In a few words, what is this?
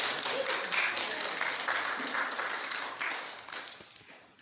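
applause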